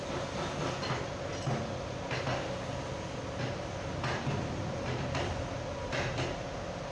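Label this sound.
metal parts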